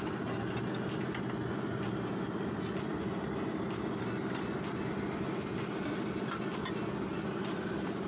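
Engine idling steadily, with a few light sharp clicks.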